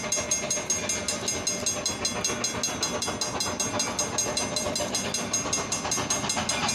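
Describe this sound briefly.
Soo Line 1003, a 2-8-2 Mikado steam locomotive, working upgrade with a freight, its exhaust stack talk growing louder as it approaches.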